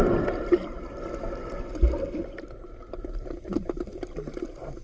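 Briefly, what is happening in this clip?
Muffled underwater sound picked up by a submerged camera: water sloshing and gurgling against it.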